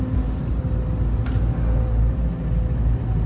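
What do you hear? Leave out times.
Sumitomo 210 hydraulic excavator's diesel engine running with a steady hum as it digs and loads a dump truck, mixed with the truck's engine. A few short knocks are heard along the way.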